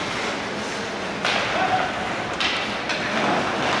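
Ice hockey play on a rink: skate blades scraping and carving the ice in sudden swells about one and a half and two and a half seconds in, with thuds from the puck and sticks.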